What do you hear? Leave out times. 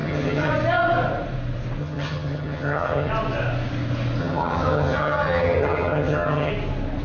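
Indistinct men's voices talking in short spells over a steady low hum, with footsteps on a concrete floor.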